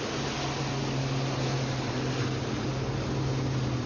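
Small fishing boat's outboard motor running at a steady pitch, with a haze of water and wind noise.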